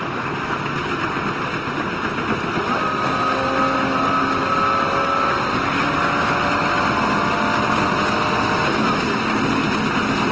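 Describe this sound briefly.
Diesel railcar running along the line: a steady engine drone and wheel-on-rail noise with faint whining tones that slide a little in pitch, sped up fivefold along with the video.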